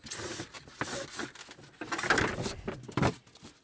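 Plastic seedling plug trays being rummaged through and pulled from a stack: irregular rustling and light clattering, with a sharp click near the end.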